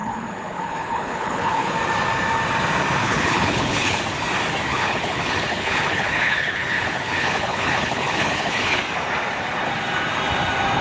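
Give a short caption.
A train passing on the line.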